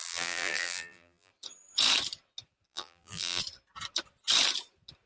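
Power impact wrench driving the clutch spring bolts of a Honda Twister's clutch tight: one burst of about a second, then three short bursts about a second apart.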